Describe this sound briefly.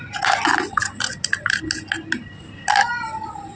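A white plastic spatula scrapes and stirs wet slate-pencil powder paste around a small plastic toy pot, a run of short gritty scrapes and clicks, as the pot is scraped nearly empty.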